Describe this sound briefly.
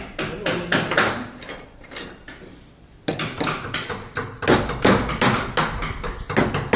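Carving chisel driven into a wooden chair leg by a mallet.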